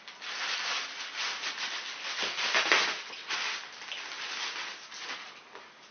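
Clear plastic bag crinkling and rustling as a monopod is slid out of it, loudest about three seconds in and dying away near the end.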